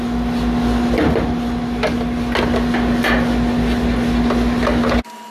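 Hand screwdriver working a screw out behind a washing machine's motor capacitor: a handful of separate clicks and knocks of the tool and the plastic panel over a steady hum. The sound cuts off suddenly about four and a half seconds in, leaving a fainter hum.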